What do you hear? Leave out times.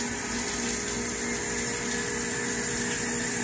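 Terrarium waterfall running, water trickling and splashing steadily, with a steady hum underneath.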